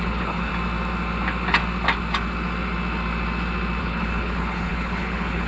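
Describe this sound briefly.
Diesel engine of a JCB 2DX backhoe loader running steadily, driving its hydraulic earth auger as it drills into the soil.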